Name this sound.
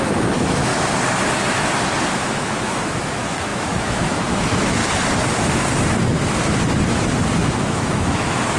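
ocean waves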